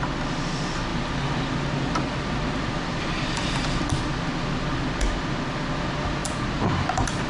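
Several sharp plastic clicks, about six in the last four seconds, as a stock Intel CPU heat sink is pressed onto a motherboard, its push-pins snapping into place, over a steady room hum.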